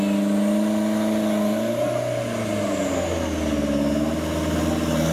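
Modified off-road 4x4 straining to climb out of a muddy creek, its mechanical drone holding steady, dropping in pitch about two seconds in and rising again near the end as the load changes.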